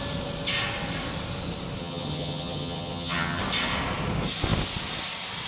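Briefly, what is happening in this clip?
Compressed air hissing from a long blow-off lance inside the cyclone of a powder-coating booth. It comes as a steady hiss with repeated louder blasts, blowing out the old powder for a colour change.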